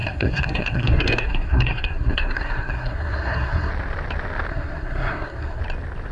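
A hang glider launch heard from a camera on the glider. For the first two seconds or so there is a quick run of clicks and knocks as the pilot runs off the slope. Then, once airborne, there is an even rush of wind noise on the microphone.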